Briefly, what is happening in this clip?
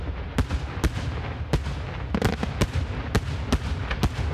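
Daytime fireworks barrage.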